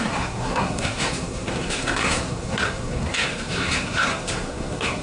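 Soft, irregular rustling and light crackles of hands picking french fries out of a cardboard fry tray.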